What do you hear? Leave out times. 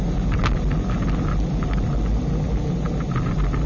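Steady low rumble of wind buffeting and road noise on an action camera riding along on a bicycle at speed, with a few light clicks.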